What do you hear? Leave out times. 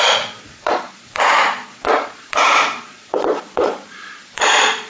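Hammer blows on a wooden block held against a Mitsubishi 4B11 engine's valve cover, knocking the cover loose where its seal has stuck to the head.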